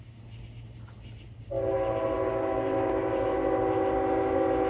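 Norfolk Southern diesel locomotive's air horn sounding one long chord of several notes, starting abruptly about two seconds in and still going at the end, over a low steady hum.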